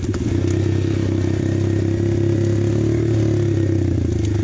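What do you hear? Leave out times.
Apollo RFZ 125cc pit bike's single-cylinder four-stroke engine running as it is ridden, revs rising and falling.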